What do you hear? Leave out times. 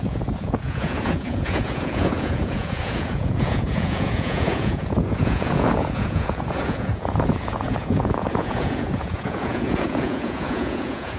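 Wind buffeting the microphone and a snowboard's edge scraping and hissing across the snow through carved turns, coming in repeated swells.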